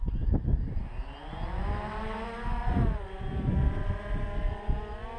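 DJI Phantom 2 quadcopter's electric motors and propellers spinning up about half a second in, a buzzing whine rising in pitch as it lifts off, then holding steady with small wobbles as it hovers.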